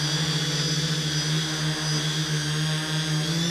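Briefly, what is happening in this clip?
Multirotor drone's electric motors and propellers buzzing close to the onboard camera, their pitch wavering up and down as the flight controller changes motor speeds.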